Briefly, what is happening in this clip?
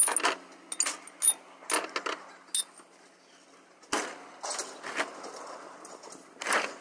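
Scrap metal handled by hand off a trailer: irregular clanks, bangs and rattles of sheet metal and appliance housings being pulled, shoved and dropped, with a steady low hum underneath.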